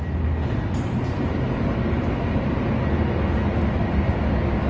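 Traction elevator car travelling in its shaft: a steady low hum and rumble that grows slightly louder, with a few faint clicks.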